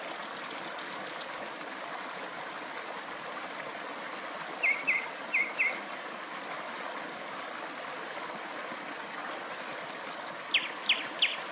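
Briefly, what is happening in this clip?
Steady rush of flowing stream water.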